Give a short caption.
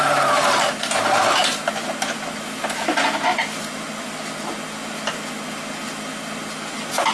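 A small electric sewing machine stitching a seam through two layers of cotton fabric in five separate runs, each starting with a rise in pitch and stopping abruptly, with clicks and fabric handling between the runs.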